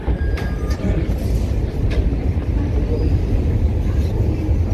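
Steady low rumble of an underground metro station concourse, with a few short sharp clicks around the tripod turnstiles.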